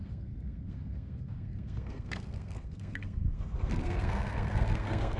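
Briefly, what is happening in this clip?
Low steady hum of a bow-mounted electric trolling motor.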